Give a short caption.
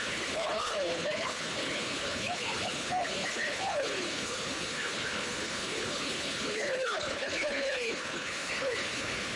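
Steady rush of running and splashing water in a waterpark pool, with voices calling and shouting over it now and then.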